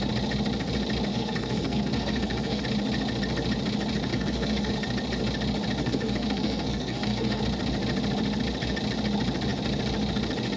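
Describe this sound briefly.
South Bend lathe running steadily, its chuck spinning a 5/8-inch end mill that is cutting a 45-degree V-groove into a block clamped on an angle plate on the cross slide. The spindle speed is one the machinist thinks might be a bit slow for this end mill.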